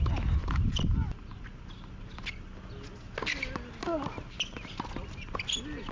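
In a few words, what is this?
tennis ball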